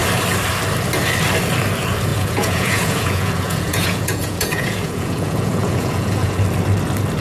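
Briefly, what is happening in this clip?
Chicken pieces sizzling in their juices in a stainless steel pan, with a metal spoon stirring and scraping against the pan in spells.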